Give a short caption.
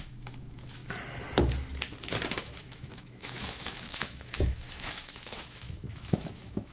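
Clear plastic shrink-wrap being slit and pulled off a large box, crinkling and crackling irregularly throughout.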